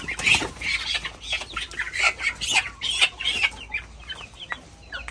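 Month-old chicks peeping over and over in short, high, falling calls. From about a half to three and a half seconds in there is scuffling and wing flapping as a chick is grabbed by hand from a wire cage.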